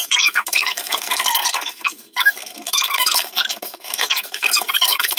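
Corrugated cardboard box being pulled open along its cut, taped seam: cardboard flaps and packing tape squeaking, scraping and crackling against each other, with a short lull about halfway through.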